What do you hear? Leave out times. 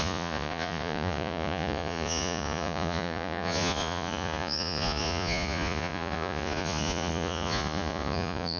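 Ambience of a busy indoor badminton hall: rackets striking shuttlecocks in scattered sharp hits across several courts, short squeaks of shoes on the court floor, and players' voices in the large hall.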